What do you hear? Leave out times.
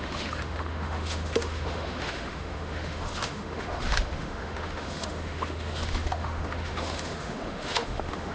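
Sea kayak paddling on calm sea water.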